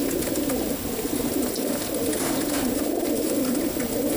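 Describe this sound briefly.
A large flock of racing pigeons cooing together in a continuous low, warbling chorus.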